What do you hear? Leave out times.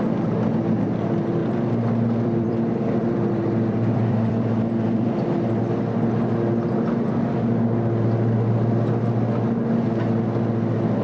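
John Deere riding lawn tractor's engine running steadily close by, a constant low hum that holds one pitch.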